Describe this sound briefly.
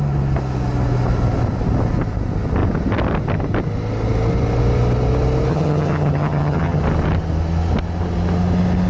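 Motorcycle engine running under way, with wind rushing over the microphone.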